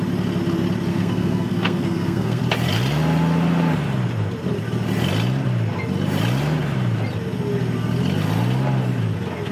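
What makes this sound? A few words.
truck engine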